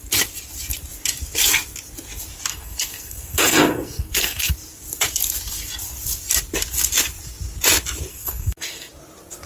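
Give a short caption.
A long-handled shovel digging and turning straw-covered soil: irregular scrapes, cuts and crunches of the blade going into the earth.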